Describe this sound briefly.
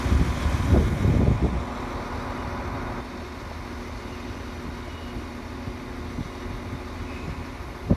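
Northern CAF Class 195 diesel multiple unit running close by, a steady engine drone with a whine on top.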